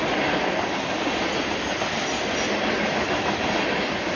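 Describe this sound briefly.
Union Pacific grain train of covered hopper cars passing at speed: a steady rumble and clatter of steel wheels on rail, with brief high wheel squeals now and then.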